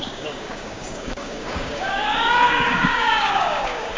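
A fencer's drawn-out shout after a touch is scored, about two seconds long, rising slightly and then falling in pitch. Before it come light taps of footwork on the piste.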